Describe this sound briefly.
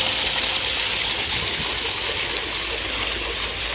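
Water rushing down a stone-walled stream channel, a steady hiss that swells.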